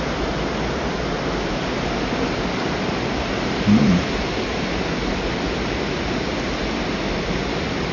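Steady, even rushing noise of water on the underground river as the boat moves along it, with one short low sound about three and a half seconds in.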